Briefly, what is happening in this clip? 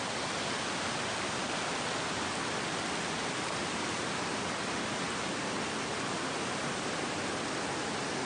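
Steady rushing of river water: an even, unbroken hiss with no separate events.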